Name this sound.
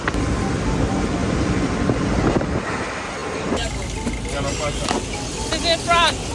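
vehicle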